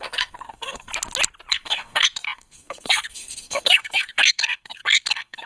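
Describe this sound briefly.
Two Quaker parrots (monk parakeets) giving rapid, repeated short chirps and squawks: alarm calls from birds upset by a camera held close.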